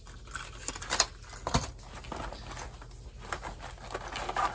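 Clear plastic lure packaging handled and set down, with a few light clicks and taps amid soft rustling, as hands rummage in a cloth bag.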